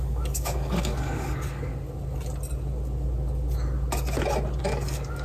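Grated Parmesan being pinched out of a plastic jar and dropped into a glass mixing bowl: quiet handling sounds with a few light clicks and taps, the clearest about half a second in and a little after three and a half seconds in, over a steady low hum.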